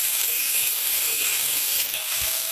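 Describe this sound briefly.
Angle grinder with a cutoff wheel cutting through a steel-and-copper cu mai billet, a steady high grinding hiss.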